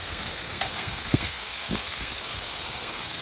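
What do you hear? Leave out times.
Beef smash-burger patties sizzling steadily on the hot steel of a Blackstone flat-top griddle, with scattered scrapes and taps of a metal spatula as the patties are flipped.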